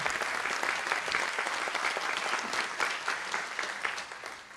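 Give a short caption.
Audience applauding.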